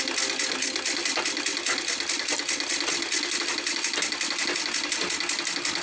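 Vintage Singer treadle sewing machine stitching at a steady pace, a fast, even clatter of needle strokes.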